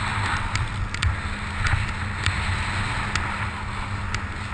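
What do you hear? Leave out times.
Skis hissing and swishing through deep powder snow, with a handful of sharp knocks.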